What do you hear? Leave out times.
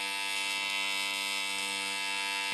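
AC TIG welding arc on aluminum buzzing steadily as a bead is laid, with a few faint ticks.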